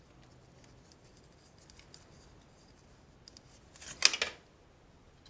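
Small metallic clicks and scrapes of a hand tool working a motorcycle clutch cable end and its return spring into place, faint at first. A louder cluster of sharp clicks comes about four seconds in.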